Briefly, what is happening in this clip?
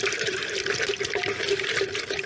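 Egg-yolk mixture poured slowly in a thin stream into hot milk in a ceramic pot while a wooden spoon stirs, with many faint clicks of the spoon against the pot.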